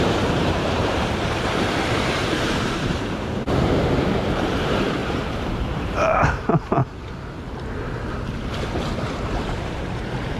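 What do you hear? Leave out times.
Sea surging and washing over the rocks of a breakwall, with wind buffeting the microphone.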